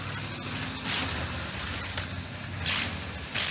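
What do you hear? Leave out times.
Rat-rod pickup's engine running loud through open, unmuffled header pipes, its pitch rising and falling with the throttle.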